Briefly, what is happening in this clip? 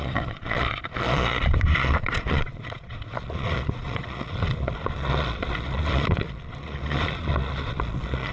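Sea kayak being paddled over choppy water: paddle splashes and water lapping against the plastic hull.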